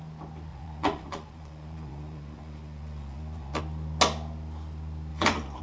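New outer tailgate belt weatherstrip on a first-generation Toyota 4Runner being pressed by hand onto its plastic clips: five short, sharp clicks and snaps as it seats, the loudest about two thirds of the way in. A steady low hum runs underneath.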